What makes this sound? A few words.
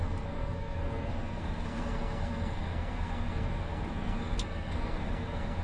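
tractor engine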